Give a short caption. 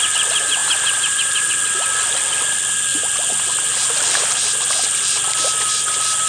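Insects and frogs calling in a steady chorus: a continuous high buzz and fast trilling, with two steady pitched tones beneath and a few short sweeping calls.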